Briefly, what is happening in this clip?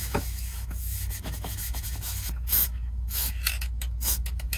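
Hands rubbing and handling a can of spray glue, with scratchy friction noises and a few short sharp bursts, over a low steady hum.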